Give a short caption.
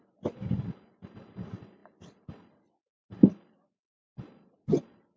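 Handling noises from marking cloth on a table.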